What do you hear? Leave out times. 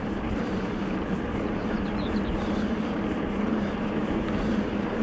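Steady riding noise of a Rockrider E-ST 900 electric mountain bike under way: a continuous rush of wind and tyres on the track, with a steady low hum through most of it.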